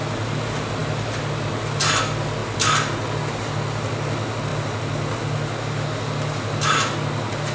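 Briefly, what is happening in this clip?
Metal spatula spreading and scraping ice cream mixture thin across a frozen metal cold plate.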